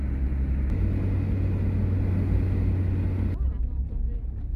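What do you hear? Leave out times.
Low, steady rumble of a car being driven, heard from inside the cabin. It is cut into several short clips that change suddenly, and voices talk over it in places.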